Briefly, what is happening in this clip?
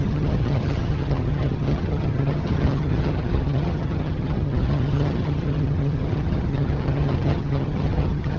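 Wind buffeting the microphone of a moving vehicle, a loud steady rumble with road and engine noise under it.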